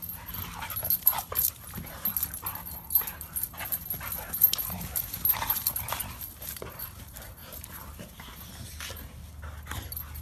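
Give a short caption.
Two pit bulls play-fighting, making irregular short dog noises mixed with scuffling, in a steady run of brief sounds throughout.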